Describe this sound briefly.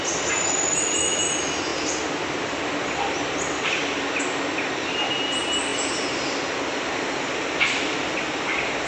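Birds calling over a steady background hiss.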